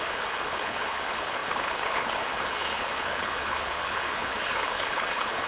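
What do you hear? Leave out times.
Steady rush of flowing creek water, with a few sharp clicks here and there.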